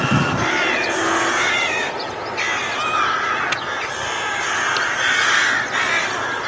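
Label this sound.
bird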